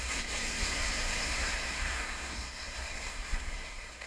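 Plastic sled sliding fast over icy snow: a steady scraping hiss, with wind noise rumbling on the microphone. It grows quieter near the end.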